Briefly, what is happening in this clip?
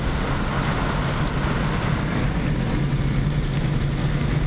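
Car driving along town streets, heard from inside: a steady engine hum and road noise.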